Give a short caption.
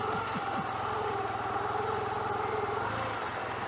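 Honda CMX250C Rebel's small air-cooled parallel-twin engine idling at a standstill.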